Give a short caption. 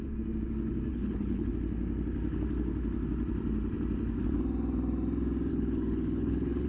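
Yamaha R1M's crossplane inline-four running steadily while riding.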